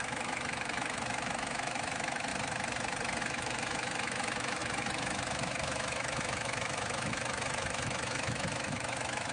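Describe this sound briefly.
Toyota Land Cruiser Prado's 1KZ-TE 3.0-litre four-cylinder turbo diesel idling steadily, heard close up under the open hood.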